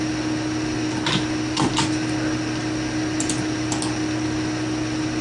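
A few sharp clicks from someone operating the computer, the loudest about one and a half seconds in, over a steady low hum.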